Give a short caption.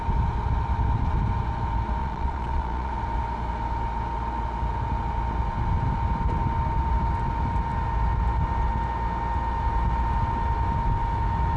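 Samart Kaset Yont Giant sugarcane harvester running steadily with a constant whine over a low rumble as its loaded cane bin is raised to tip into a truck.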